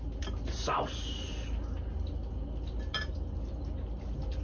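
Metal cutlery clinking and scraping against a plate and a bowl of sauce at the table: a few separate clinks, the loudest about a second in and another about three seconds in.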